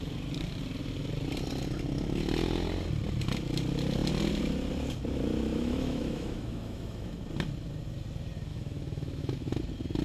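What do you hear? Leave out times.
Onboard sound of a Suzuki RM-Z 450 four-stroke single-cylinder dirt bike engine running at low to mid revs, rising and falling as it picks its way up a rough, rocky trail. Knocks and clatter from stones and the bike's chassis come through.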